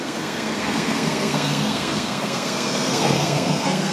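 Road traffic passing close by: a steady rush of engine and tyre noise that swells a little near the end.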